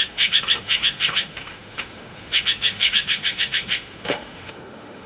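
Yellow-billed blue magpie calling: two bouts of rapid repeated call notes, about six a second, with a pause of about a second between them.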